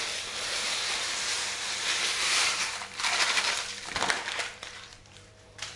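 Salt pouring out of its bag onto a baking tray lined with baking paper, a dense steady hiss that eases briefly about two and a half seconds in, surges again, then dies away about four and a half seconds in.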